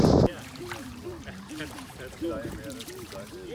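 A man's voice is cut off about half a second in. It gives way to a much quieter stretch of faint distant voices over light water sounds of people wading barefoot in shallow river water.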